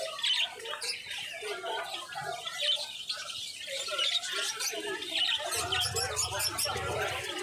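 A flock of caged budgerigars chattering: a dense mix of short chirps, squawks and warbling calls. A low rumble joins in for a second or two near the end.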